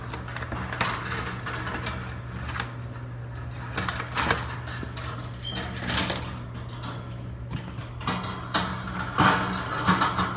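Scattered rustles and light knocks from handling the parakeet's cardboard box and wire cage, over a steady low hum.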